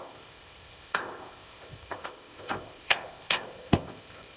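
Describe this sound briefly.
Hand hammer striking steel tools at an excavator's hydraulic hose fitting: about a dozen irregular, sharp metallic clanks, each with a short ring. The mechanic is knocking the fitting loose to replace its burst O-ring.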